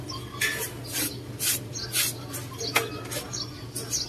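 A few short scraping strokes and a sharp tap about three seconds in, over a steady low hum.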